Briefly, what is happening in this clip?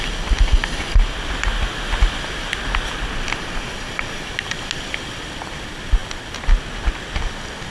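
Sea surf washing against shoreline rocks, with wind rumbling on the microphone and scattered clicks from a spinning reel and rod being handled.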